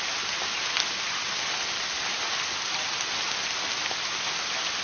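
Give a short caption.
Steady rain falling, an even hiss.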